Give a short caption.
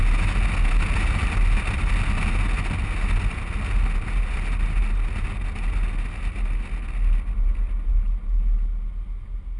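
Wind buffeting and road noise on a GoPro HD Hero2 mounted on the outside of a moving car: a steady heavy rumble with hiss.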